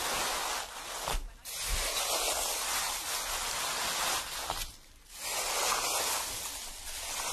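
Steady rushing noise, like surf or running water, that swells and fades and cuts out briefly about a second in and again about five seconds in.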